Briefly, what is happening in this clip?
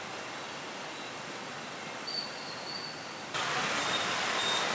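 Steady road traffic noise with a few faint short high beeps.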